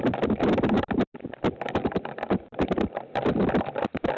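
Heavy rain pouring over a Ring security camera, with water and drops striking right at the microphone: a loud, dense clatter of close impacts. It cuts out briefly about a second in.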